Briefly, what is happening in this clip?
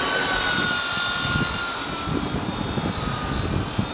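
GAUI Hurricane 200 electric RC helicopter in flight: a steady high motor-and-rotor whine whose pitch wavers up and down as it flies.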